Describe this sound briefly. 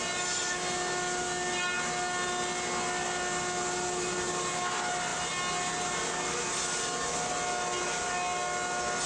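A planer mill's 1976 Newman M68 planer and trim saw running steadily, with a loud machine hum holding several steady tones over a wood-cutting hiss.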